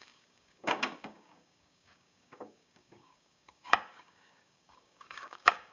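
Chef's knife cutting through an onion on a wooden butcher-block cutting board. There are four separate cuts, each ending in a sharp knock of the blade on the wood, spaced a second or more apart.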